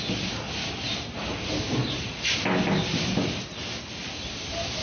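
Blackboard duster rubbing back and forth across a chalkboard, wiping off chalk writing: a steady scrubbing, with one louder stroke about two and a half seconds in.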